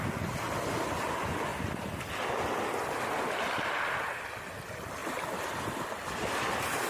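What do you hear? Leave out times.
Small sea waves washing onto a shoreline.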